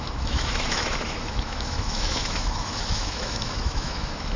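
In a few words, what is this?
wind noise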